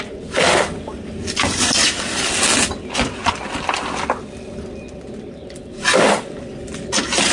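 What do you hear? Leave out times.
A steel shovel scraping up gravelly soil and tipping it into a styrofoam box.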